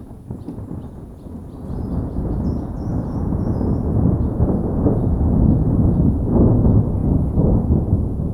Soundscapes > Nature
thunder2 PDA
This recording features the rumble of distant thunder lasting several seconds, accompanied by light, barely perceptible rain. Recorder: Zoom H4n, August 2025.